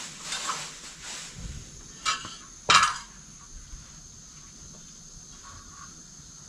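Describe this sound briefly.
Household handling sounds: rustling of plastic bags and cloth, light clinks and knocks, and footsteps on a concrete floor.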